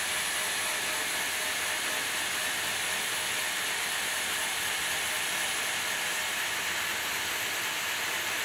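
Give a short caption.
Sawmill band saw running through a teak log: a steady, loud hiss of the blade in the cut.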